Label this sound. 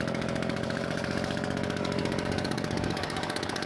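lawn mower engine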